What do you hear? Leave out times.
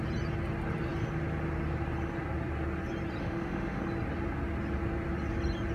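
A steady mechanical hum at a constant pitch, like an idling engine, with a few faint high chirps of distant birds scattered through it.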